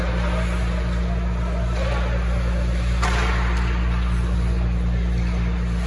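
Ice hockey arena ambience: a steady low rumble and hum, with hissing scrapes that come and go, one sharper about two and a half seconds in.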